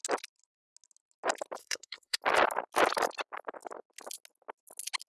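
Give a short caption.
Intermittent metallic clicks, rattles and scrapes of a chainsaw's guide bar and chain being handled and fitted onto a Husqvarna 372XP powerhead.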